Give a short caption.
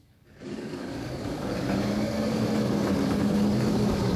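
Model diesel locomotive (a Class 66) running along model railway track on a test run over freshly relaid track: a steady motor hum with wheel rumble on the rails.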